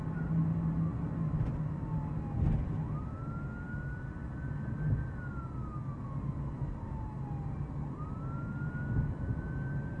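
Emergency vehicle siren on a slow wail, rising, holding, then falling and starting over about every five seconds, over the steady low rumble of a car driving.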